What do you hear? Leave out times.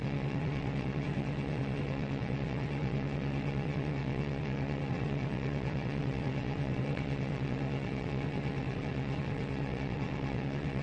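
Steady machine hum made of several even low tones.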